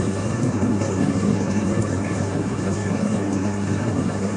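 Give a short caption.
Reef aquarium pumps and circulating water: a steady low hum with water running and trickling, unchanging.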